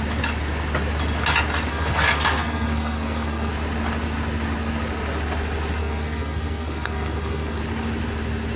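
Steady low hum with a few brief clinks of metal cookware, about one and a half and two and a half seconds in, as a stainless pot and steamer are handled on a portable stove.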